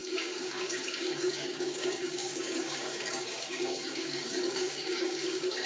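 Steady rushing noise with a low hum running under it, starting just after a brief dropout at the start.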